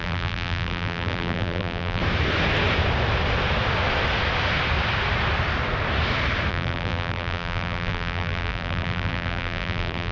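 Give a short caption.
Boeing C-17 Globemaster III's four Pratt & Whitney F117 turbofans running as the aircraft rolls along the runway close by.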